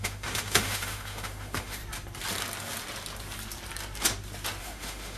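Shop room tone: a steady low hum with scattered clicks, knocks and light clatter, the sharpest just under half a second in and again about three and a half seconds in.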